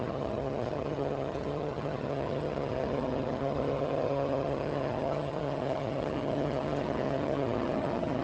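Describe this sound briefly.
Inside an Alstom Citadis 302 tram under way: a steady rumble of the car running on the rails.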